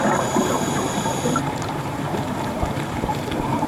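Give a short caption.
Scuba diver breathing through a regulator, heard faintly through the camera's underwater housing.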